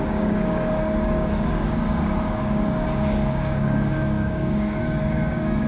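Steady ambient drone: a held mid-pitched tone over a low hum that swells and fades about every two-thirds of a second, with fainter tones drifting above.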